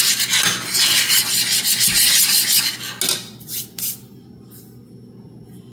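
A metal spoon stirring and scraping around a stainless steel saucepan of praline sauce, with a few clinks against the pan. The stirring stops about four seconds in, leaving a faint steady hum.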